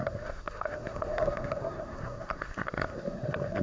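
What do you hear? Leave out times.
Underwater sound picked up by a camera in a waterproof housing while snorkeling. Water swishes in slow surges over a steady hum.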